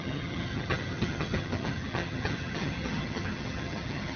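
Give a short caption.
Container freight train wagons rolling past on the line next to the platform: a steady rumble of steel wheels on rail.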